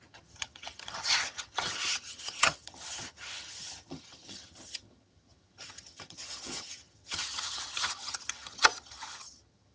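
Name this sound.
paper packaging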